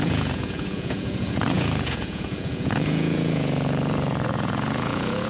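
Cruiser motorcycle engine revving, its pitch surging up several times and then dipping and rising again before fading.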